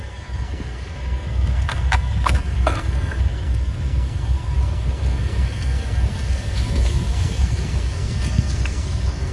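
Vehicles running on a snowy highway: a steady low rumble, with a few light clicks about one and a half to two and a half seconds in.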